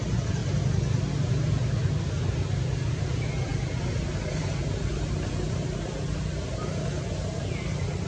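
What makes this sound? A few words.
ambient noise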